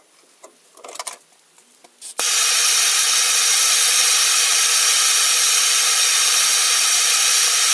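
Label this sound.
gas torch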